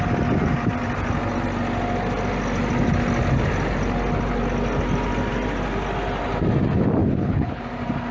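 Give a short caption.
Ford F350's 7.3-litre V8 diesel engine idling steadily.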